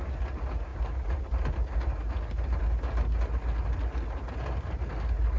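Cold rain falling on a window pane, faint and steady, with many small drop ticks over a low steady rumble.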